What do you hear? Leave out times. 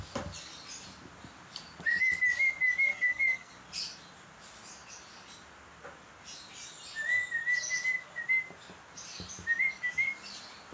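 Pet rosy-faced lovebird chirping on and off.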